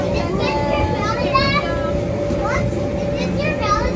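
Young children calling out and squealing in high-pitched voices as they play and jump in an inflatable bounce house, over a steady hum.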